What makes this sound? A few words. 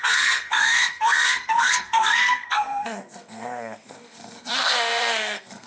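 dog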